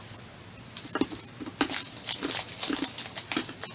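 A person chewing small hard tablet candies like Sweetarts, a run of about a dozen irregular crunches starting about a second in.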